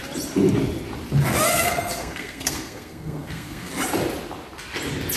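A quiet lull in a stone church between chants: faint, scattered sounds, a few of them short voice-like notes.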